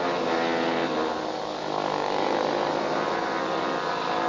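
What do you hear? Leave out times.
Instruments led by French horn hold a droning chord of several sustained notes.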